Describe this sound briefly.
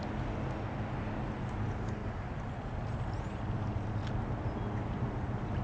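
Steady outdoor background of wind and water noise on the microphone, with a low, even hum underneath and a few faint ticks.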